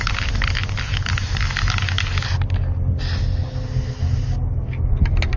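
Aerosol spray-paint can (Krylon) spraying in bursts: a long hiss that stops about two and a half seconds in, then a shorter hiss a moment later, followed by a few light clicks.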